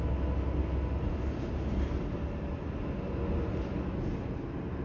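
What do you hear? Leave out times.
Heuliez GX 327 city bus standing at a stop with its engine idling: a steady low running hum. A few short sharp sounds come over it.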